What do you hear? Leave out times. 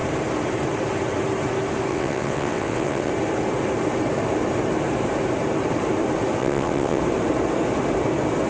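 Steady cockpit noise of a twin-engine F/A-18 Hornet jet in flight: a constant rush of engine and air noise with a steady hum underneath, unchanging throughout.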